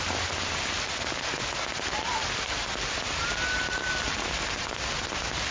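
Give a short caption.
Steady rain falling, with a constant hiss and many separate drops ticking close by. A few faint short whistled calls sound through it.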